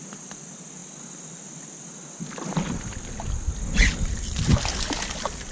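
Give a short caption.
Insects trilling steadily on one high pitch.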